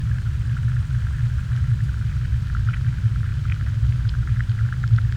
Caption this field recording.
4 tracks: 2 omnis capturing the soundscape and low hum of the tube, and 2 hydros capturing aquatic life